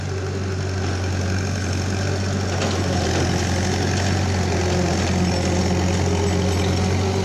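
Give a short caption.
Massey-Harris 22 tractor's four-cylinder engine running steadily as the tractor drives past. The sound grows louder as it comes closest.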